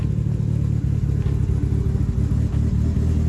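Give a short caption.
The 4G63 turbocharged four-cylinder of an Eagle Talon TSi AWD idling steadily through its large single exhaust tip, a loud, low, even rumble. It is running on fresh oil and new spark plugs.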